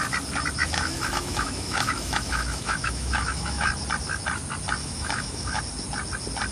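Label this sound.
duck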